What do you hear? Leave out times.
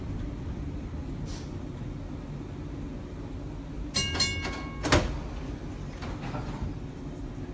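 Air-electric PCC streetcar rolling along the track, heard from the cab: a steady low rumble of wheels and running gear with scattered clicks.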